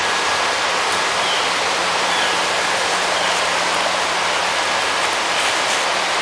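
Steady rush of flowing river water, with a faint steady low hum beneath it.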